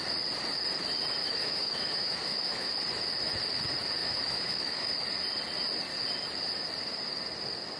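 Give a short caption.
Crickets trilling, a steady high-pitched chirring with a fast pulsing, over a steady hiss of surf.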